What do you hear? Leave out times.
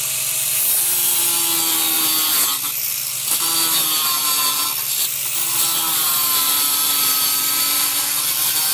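Electric angle grinder with a thin disc trimming the edge of a cured fiberglass laminate flange: a steady whine over a gritty grinding hiss.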